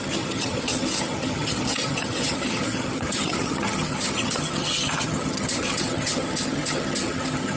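Pages of a paper textbook being turned and flattened by hand: a scatter of faint paper rustles and soft clicks, loudest about one and a half seconds in.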